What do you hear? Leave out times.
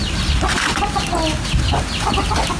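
Chickens clucking, with a run of short, high chirps repeating throughout.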